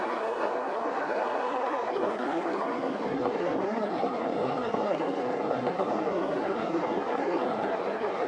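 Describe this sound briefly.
Steady rush of wind buffeting the microphone from the airflow of a paraglider in flight.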